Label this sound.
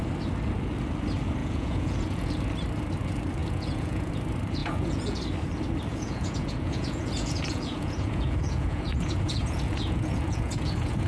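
bicycle ride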